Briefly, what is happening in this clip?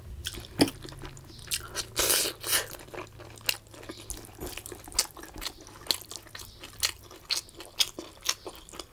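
Close-miked eating sounds: wet chewing and mouth smacks, with bare fingers squishing and mixing rice and curry.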